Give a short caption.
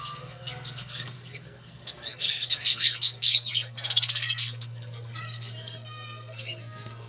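A flock of budgerigars chattering and chirping.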